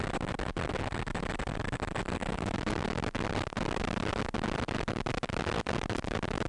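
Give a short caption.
Loud, steady wind rush on the onboard camera microphone of an RC RV-8 foam model plane in flight.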